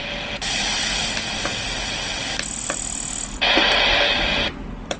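Shortwave static and hiss from the Retekess V115 radio's speaker, switching abruptly in tone and loudness in several steps, with a few faint clicks.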